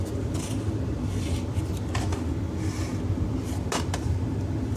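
A VHS tape case handled and turned over in the hand: soft rubbing and scraping of the case, with a sharp click about four seconds in.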